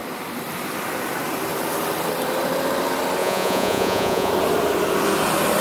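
A car driving slowly past at close range, its engine and tyre noise growing steadily louder.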